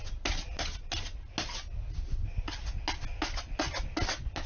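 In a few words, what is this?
drywall rubbing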